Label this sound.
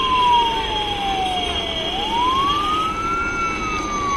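siren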